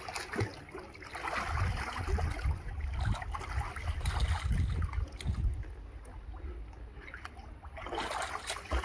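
Water in a small above-ground frame pool splashing and sloshing as a swimmer moves underwater and kicks his legs up through the surface, with a heavier churning stretch in the middle.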